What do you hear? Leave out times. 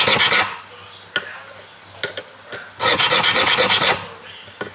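A fret file rasping across a metal fret on an acoustic guitar neck, crowning the fret.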